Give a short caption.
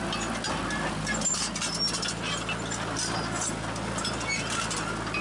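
Heavy truck's diesel engine running steadily.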